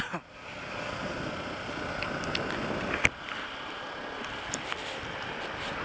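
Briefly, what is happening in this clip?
Motorcycle running steadily at road speed, with wind and road noise.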